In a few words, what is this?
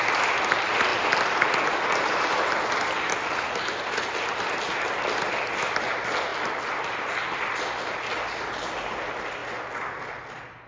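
audience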